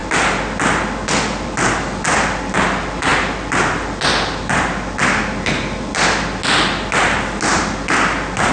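Hard-soled shoes stepping on a stage floor at a steady walking pace, about two sharp footsteps a second, each with a short echo.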